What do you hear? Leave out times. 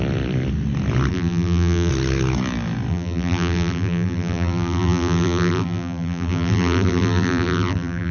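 Motocross dirt bikes racing, engines revving hard and easing off over and over so the pitch keeps rising and falling.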